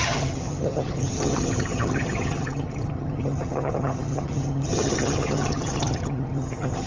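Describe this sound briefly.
A mouthful of red wine being tasted: several hissing slurps of air drawn through the wine over the tongue, with swishing in between.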